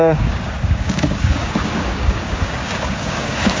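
Steady outdoor noise of wind on the microphone and waves washing on the shore, with a few faint clicks.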